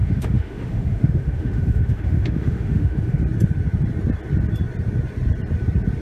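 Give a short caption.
Cabin sound of a Toyota Prado crawling along a rough dirt track in low-range first gear: a steady low rumble of engine and tyres, with scattered clicks and knocks, and a few brief lulls.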